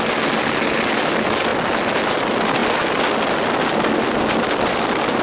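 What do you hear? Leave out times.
Offshore powerboats running flat out side by side: a loud, steady engine drone over rushing water and spray, with wind buffeting the microphone.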